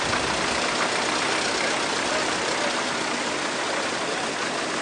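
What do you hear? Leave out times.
Vintage farm tractor engines running as the tractors drive past.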